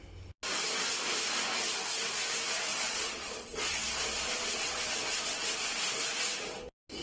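Hand-sanding a plastered wall: an abrasive block rubbed back and forth over the plaster in fast, steady scraping strokes, starting about half a second in. Near the end the rubbing is done with a piece of aerated-concrete foam block used in place of sandpaper.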